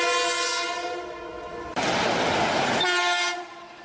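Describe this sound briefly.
Metro-North commuter trains sounding their horns.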